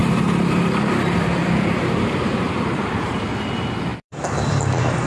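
Road traffic, with a motorcycle engine running close by at first and then fading into general traffic noise. The sound cuts out completely for a moment about three and a half seconds in.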